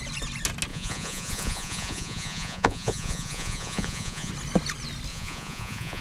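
Sounds of a hooked largemouth bass being fought to the boat: a few sharp clicks and knocks from the tackle and boat over a steady low hum and a high hiss.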